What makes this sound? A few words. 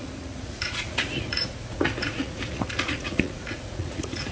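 handling noise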